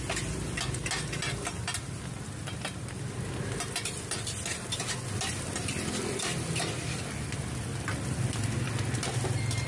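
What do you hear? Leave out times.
Metal spatulas scraping, chopping and clinking against a flat iron griddle while rice-flour cake cubes and eggs sizzle in hot oil. Frequent sharp clicks of steel on iron.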